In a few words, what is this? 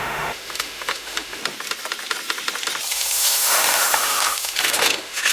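boards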